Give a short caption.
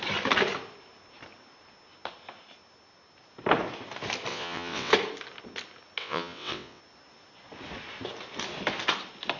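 Light clicks, knocks and rustling from objects being handled, in three bursts with short pauses between.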